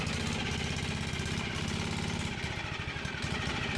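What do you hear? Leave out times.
1959 Mitsubishi Silver Pigeon C83 scooter's single engine running steadily close by, with a rapid, even firing beat.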